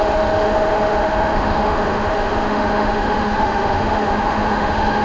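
JR 185 series electric train running at speed, heard from on board: a steady rumble with a constant low hum.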